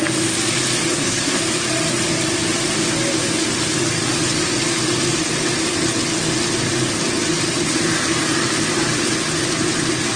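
Chicken and sliced onions frying in an aluminium kadai over a gas burner: a steady sizzle with a low steady hum underneath.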